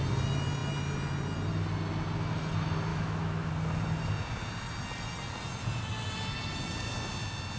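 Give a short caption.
Electric motor and propeller of a battery-powered RC flying Iron Man figure whining overhead, the pitch slowly drifting up and down.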